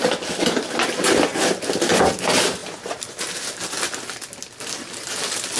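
Paper shipping envelope being torn open, then clear plastic packaging crinkling and rustling as it is handled. The tearing and crackling are loudest in the first couple of seconds, and the rustling is softer after that.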